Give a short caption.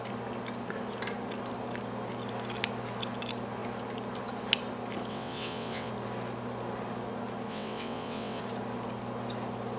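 Steel lock pick clicking and scraping against the pins inside a brass Brinks padlock full of spool pins, during single-pin picking under light tension.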